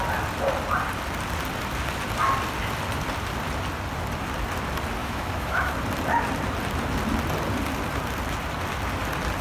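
Steady rain falling on a puddle and wet pavement: an even hiss with a low rumble underneath. A few short, higher-pitched sounds stand out near the start and again about five to six seconds in.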